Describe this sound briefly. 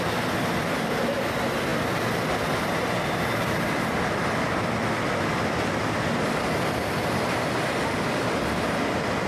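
Steady roar of a fast mountain river rushing over boulders in white-water rapids.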